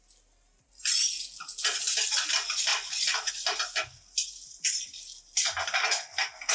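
Boiled chicken cubes sizzling in hot olive oil in a stainless steel frying pan over a gas burner as they are sautéed. The sizzle starts about a second in and rises and falls as the pan is worked.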